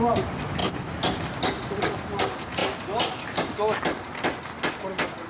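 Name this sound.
footsteps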